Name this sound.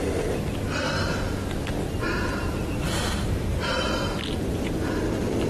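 breathing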